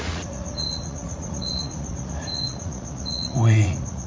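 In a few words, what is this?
cricket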